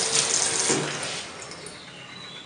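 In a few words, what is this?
water tap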